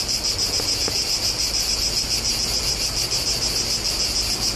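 Cicadas singing: a steady, high-pitched buzz that pulses rapidly.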